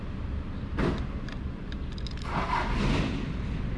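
Plastic knocks and scraping as a Mazda CX-5 side-mirror housing is handled and worked on with a screwdriver to take out its screws: a sharp knock about a second in, then a longer rustling scrape, over a steady low rumble.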